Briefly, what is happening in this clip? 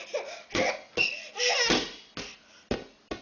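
Large inflatable beach ball bouncing repeatedly, about a dozen sharp hollow hits, with a toddler laughing and squealing between the bounces.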